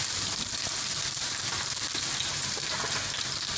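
Whole soles frying in butter and olive oil in a pan: a steady sizzle with frequent sharp crackles of spitting fat.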